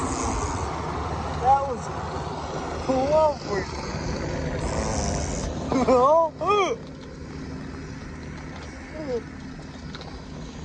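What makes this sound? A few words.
Bobcat engine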